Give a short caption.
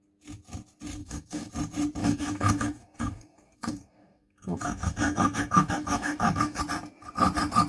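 The saw blade of a Mikov Praktik pocket knife cutting through dry pine held in a vise: quick back-and-forth rasping strokes in two runs.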